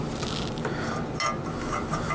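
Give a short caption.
Scattered sharp metallic clicks and clinks as an oxygen sensor is turned by a gloved hand into its threaded bung on the exhaust header.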